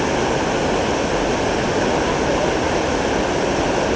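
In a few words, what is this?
rushing water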